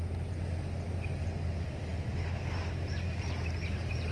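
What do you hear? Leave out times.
Bird calls over a steady low background hum.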